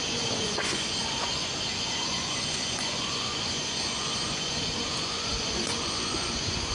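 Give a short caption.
Forest ambience.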